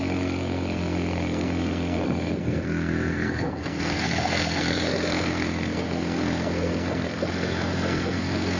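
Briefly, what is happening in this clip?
Motorcycle engine running steadily under way, heard from the bike itself, with a steady rushing noise of wind and road over it.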